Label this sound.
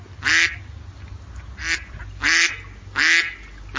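duck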